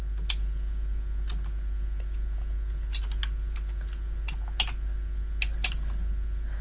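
Computer keyboard being typed on slowly: single keystrokes at irregular intervals, some in quick pairs or clusters with pauses between, over a steady low hum.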